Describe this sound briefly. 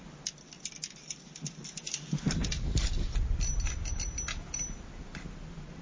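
Handling noise from the camera and fishing gear being moved around: scattered light clicks and rattles, and two longer stretches of low rumbling bumps.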